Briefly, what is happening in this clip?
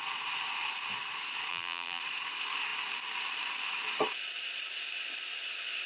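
Minced pork and vegetables sizzling hard in a frying pan as a spatula stirs them.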